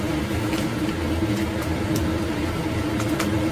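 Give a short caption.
Steady low background hum holding one constant tone, with a few faint soft ticks scattered through it.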